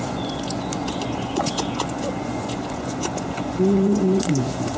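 Havanese puppy licking and chewing wet food from a stainless-steel feeding saucer: soft, scattered wet clicks and small taps. About four seconds in, a short low hum is held briefly and falls away at the end.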